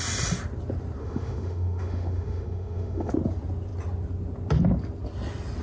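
A single sharp knock, a drink can being set down on a hard surface, over a low steady room hum, with a short hiss at the start and a few faint ticks of handling.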